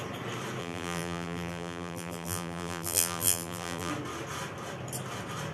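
Bangles on a woman's wrists clinking a few times in quick succession about three seconds in, as her hands fold and press a paste-coated colocasia leaf roll.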